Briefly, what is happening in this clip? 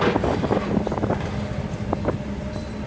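Steady low hum of a docked car ferry's engines running at berth.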